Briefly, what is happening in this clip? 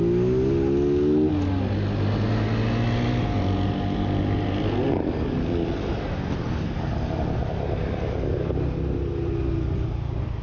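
Vehicle engine accelerating.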